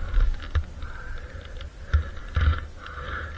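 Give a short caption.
Wind buffeting the microphone, with a few handling knocks.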